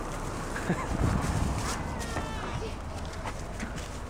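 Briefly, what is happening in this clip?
Open-air yard background.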